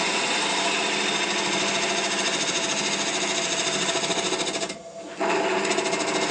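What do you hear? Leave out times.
Bowl gouge cutting inside a piece of dry ash spinning on a Record Power Coronet Herald wood lathe at 800 rpm: a steady cutting noise over the lathe motor's whine.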